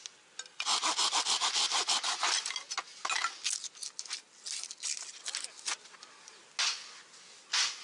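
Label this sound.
strikes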